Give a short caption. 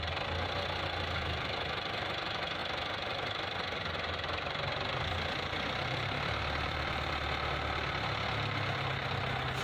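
Belarus 510 tractor's diesel engine running under load as the tractor drives up a sandy slope.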